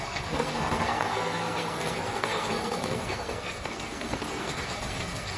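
Metal-cutting machine running steadily, a dense mechanical clatter with a low hum, as coolant pours over the spinning work and cutting tool.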